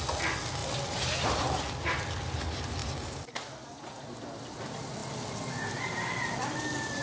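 Tomahawk steaks sizzling on a charcoal grill grate, a steady hiss. A low rumble under it stops suddenly about three seconds in.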